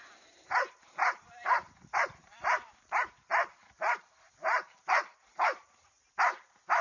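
Dog barking at a protection-training helper who is threatening it with a stick. It gives sharp barks about twice a second, with a short break near the middle: the guarding bark after letting go of the bite.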